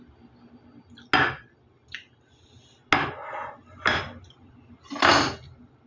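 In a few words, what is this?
plate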